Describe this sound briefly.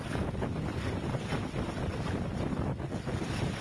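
Wind buffeting the microphone and water rushing and splashing along the hull of a small inflatable sailboat under way, a loud, steady rush throughout.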